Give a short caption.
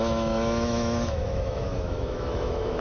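Beta 300RR's single-cylinder two-stroke engine under way, holding a steady pitch for long stretches and several times dropping and climbing again as the throttle and gears change.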